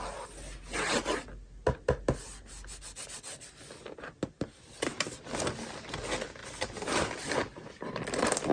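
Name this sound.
snack packaging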